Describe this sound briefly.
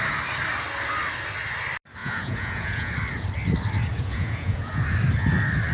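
A huge flock of rosy starlings calling all at once, a dense, harsh chatter of many birds.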